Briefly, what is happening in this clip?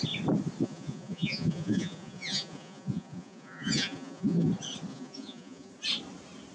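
Jungle babblers calling: short, harsh chirps and squawks repeated irregularly.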